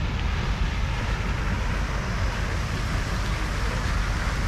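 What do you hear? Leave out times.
Wind rumbling on the microphone.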